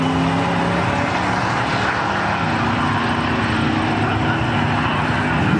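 1968 Plymouth Valiant's engine running steadily as the car rolls slowly toward the camera, its note shifting a little about two seconds in, over a constant wash of track noise.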